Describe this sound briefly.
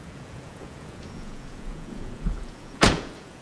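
Steady hiss of rain falling.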